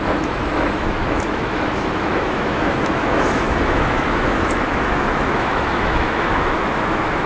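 ČD Class 844 RegioShark diesel railcar running as it rolls slowly toward the listener: a steady engine and rail drone with low rumble beneath.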